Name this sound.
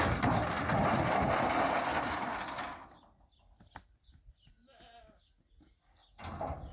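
metal sheet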